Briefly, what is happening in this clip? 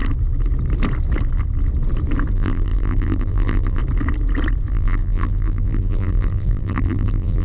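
Chevy Colorado ZR2 pickup driving on a gravel dirt road, heard from inside the cab: a steady, loud low rumble of tyres and drivetrain, with frequent small clicks and rattles throughout.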